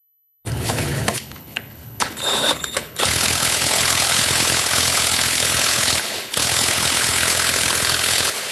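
Impact wrench rattling as it runs the nut onto the scooter's CVT pulley, tightening it back down. After a few short bursts it hammers steadily for about five seconds, with a brief break partway through, then stops.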